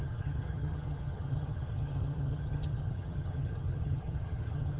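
Steady low hum with a faint regular throb, with one faint click about three seconds in.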